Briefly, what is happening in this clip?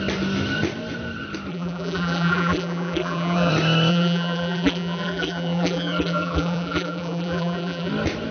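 Car doing donuts on asphalt.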